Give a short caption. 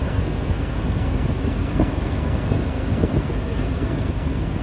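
Boat engine running steadily while under way, with a low rumble of wind on the microphone.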